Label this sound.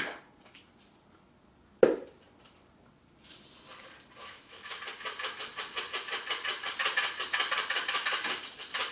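bacon bits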